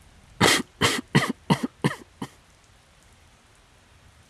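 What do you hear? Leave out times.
A man coughing.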